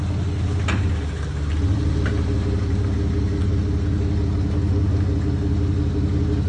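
Steady low hum of an idling vehicle engine, with a single sharp click about half a second in.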